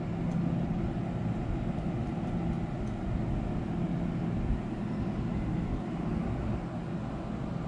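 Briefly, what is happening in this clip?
NJ Transit multilevel commuter train at a station platform, making a steady low rumble with a constant hum.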